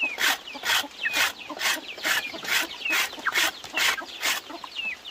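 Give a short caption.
Root being rubbed on a handheld grater.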